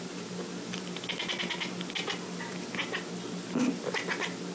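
Cat making short, high-pitched, dolphin-like squeaks in two quick runs, the sound she makes when she sees a laser dot.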